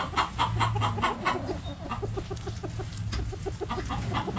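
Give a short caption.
Backyard chickens clucking in a steady rapid stream.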